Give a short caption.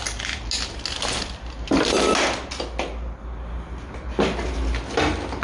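Footsteps crunching over a debris-strewn floor, with irregular cracks and clinks of rubble and broken material underfoot.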